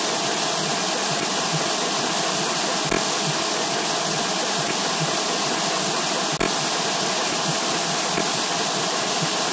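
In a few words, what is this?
noise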